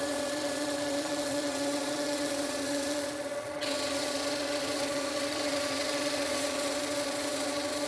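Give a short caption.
Bench disc sander running with a steady electric-motor hum while a stabilized burl wood block is pressed against the sanding disc, giving a hiss of abrasive on wood that comes and goes.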